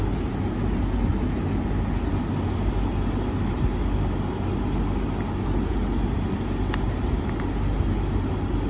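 Steady low rumbling background noise, with a couple of faint clicks about six and a half seconds in.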